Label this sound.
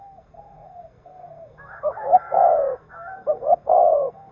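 spotted dove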